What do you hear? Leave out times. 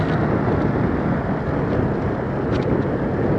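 Kawasaki KLX125's small single-cylinder four-stroke engine running under a loud rush of riding wind on the microphone, while the motorcycle descends.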